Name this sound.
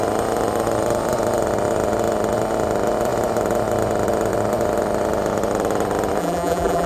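RC nitro engine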